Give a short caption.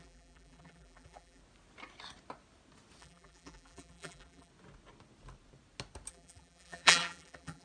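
Scattered light clicks and ticks of small plastic parts being handled and fitted into a Commodore Datasette's metal tape-transport chassis as the idler pulley mechanism is worked into place.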